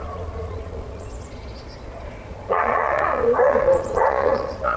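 A dog whining faintly, then barking repeatedly in a run of short barks from about halfway through.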